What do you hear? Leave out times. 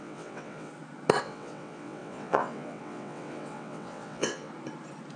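Cutlery clinking on a glass serving plate.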